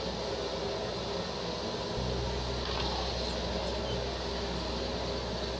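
Steady rushing noise of milk boiling hard in a large aluminium kadai over a strong flame as it is stirred with a long metal ladle, with one sharp click about three seconds in.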